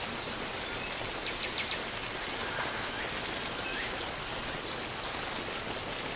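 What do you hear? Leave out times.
Steady rush of a waterfall.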